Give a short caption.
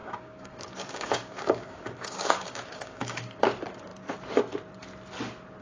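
Trading-card hobby box being handled and opened: a string of short cardboard knocks and taps as the box is set down, the lid lifted and the contents pulled out.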